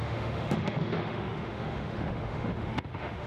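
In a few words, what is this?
fireworks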